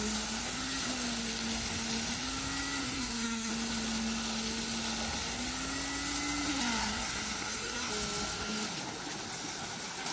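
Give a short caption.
Concrete poker vibrator running in a fresh slab pour, a steady motor hum whose pitch dips and wavers several times as the head is worked through the wet concrete, over constant site machinery noise.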